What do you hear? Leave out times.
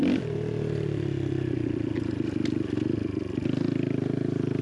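Kawasaki KLX140G dirt bike, its single-cylinder four-stroke engine bored out to 170 and fed by a VM26 carburetor, being ridden.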